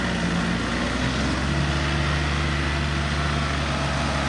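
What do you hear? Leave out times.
Yanmar EF393T tractor's diesel engine running steadily while it drives a rear rotary tiller through a wet rice paddy. The engine note dips briefly and recovers several times.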